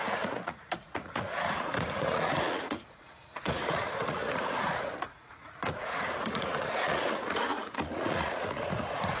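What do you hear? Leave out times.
Skateboard wheels rolling back and forth across a wooden half pipe.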